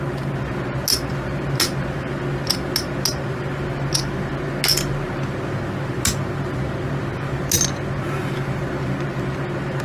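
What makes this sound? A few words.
poker chips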